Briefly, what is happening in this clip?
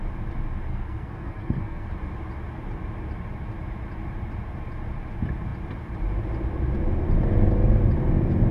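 In-cabin sound of a 2014 Volkswagen Passat 1.8T's turbocharged four-cylinder engine and road noise while driving.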